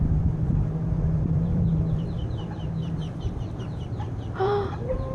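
Ducklings peeping: a quick run of short, high, falling peeps about halfway through, over a steady low hum, with a brief louder call near the end.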